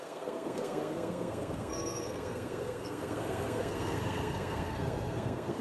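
Motor scooter running on the move, a steady engine hum under rough road and wind noise, which cuts off suddenly at the end.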